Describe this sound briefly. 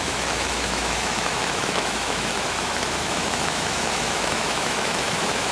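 Muddy floodwater of a mountain stream in a flash flood rushing over boulders, a dense, steady rushing that grows slowly louder.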